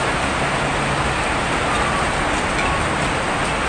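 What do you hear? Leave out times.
Steady rain falling, an even hiss with no break.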